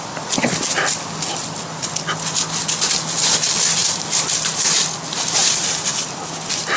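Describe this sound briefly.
Dog scuffling in dry leaf litter as it goes at a snake, giving irregular rustling and crackling with a few short whimpers.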